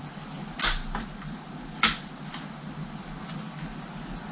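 Two sharp plastic clicks about a second apart, the first the louder, with a few faint ticks of handling: the touchpad button clips being worked into place in the brittle plastic case of a Dell Latitude CPi laptop.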